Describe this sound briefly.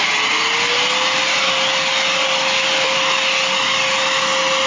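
Redmond RV-UR356 cordless stick vacuum motor spinning up.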